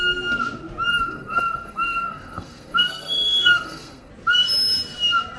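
Whistling: a run of about seven clear notes at much the same pitch, some long and some short, each dropping slightly at its end, with a pause a little past the middle.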